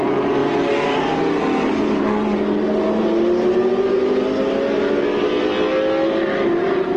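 A pack of Group C prototype race cars running close together behind the pace car, several engine notes overlapping and slowly rising in pitch as the field rolls toward the start.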